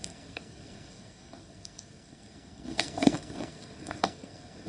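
Pringles potato chips being chewed, with a few crisp crunches about three seconds in. A couple of short knocks near the end come from the cardboard Pringles can being handled.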